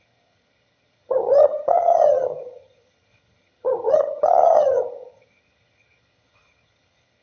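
Spotted dove cooing: two phrases of its call, each a couple of short notes running into a longer coo that rises and falls, about a second and a half long, spaced roughly two and a half seconds apart.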